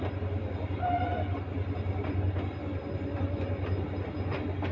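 Diesel locomotive under way, its engine a steady low drone, with a brief high tone about a second in and the wheels clacking sharply over rail joints twice near the end.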